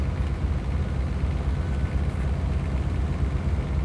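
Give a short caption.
Diesel engine of a SealMaster Crack Pro oil-jacketed mastic melter running steadily, a constant low drone that does not change.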